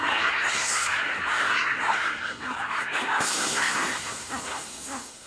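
Baboons screaming in distress and alarm at a leopard attacking one of the troop, many shrill rising-and-falling calls overlapping. The calls thin out and fade toward the end.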